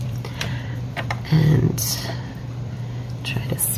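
A woman murmuring and whispering under her breath: a short hum-like sound about one and a half seconds in, then a breathy hiss. A few soft clicks come from handling the paper and supplies, over a steady low hum.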